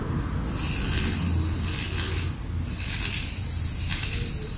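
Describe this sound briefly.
Small electric hoist motor on a model jib crane running with a thin high-pitched whine and hiss as it lowers the hook.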